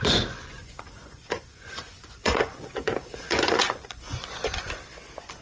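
Handling noise: scattered knocks, clicks and rustles of things being moved about, with two louder scraping sounds about two and three and a half seconds in.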